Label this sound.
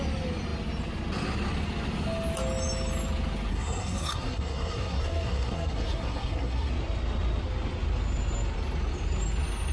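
bus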